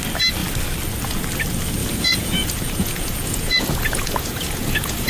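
A bird calling in short, pitched notes about every second and a half, over a low, even background noise.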